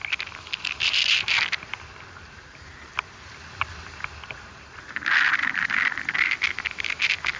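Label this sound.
fishing reel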